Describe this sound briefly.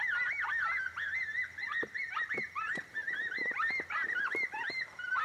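A rabbit distress sound from a predator game call.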